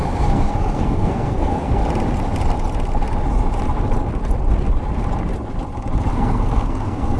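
Royal Enfield Himalayan 411's single-cylinder engine running while the motorcycle is ridden over a broken mountain road, with heavy wind and road noise.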